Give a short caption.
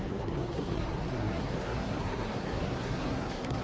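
Starship prototype's Raptor rocket engines firing in the landing burn, a loud steady rushing noise.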